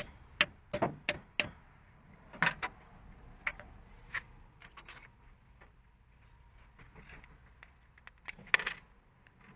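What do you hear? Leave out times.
Small metal tools and parts handled in a workshop.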